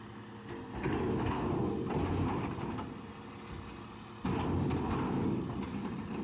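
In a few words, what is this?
garbage truck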